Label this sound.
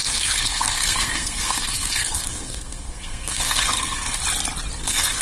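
water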